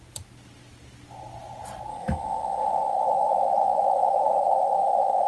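Ham radio receiver audio on the 20-metre band in CW mode: a steady hiss confined to a narrow band by the 400 Hz filter fades up about a second in and then holds. It is the noise heard to the northwest whose source is being sought. Before it come two sharp clicks, then another click with a low thump.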